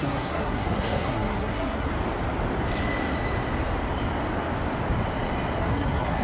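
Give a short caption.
Class 68 diesel-electric locomotive running steadily as it approaches slowly over pointwork, hauling a rail head treatment train. Faint high thin tones come and go over the rumble.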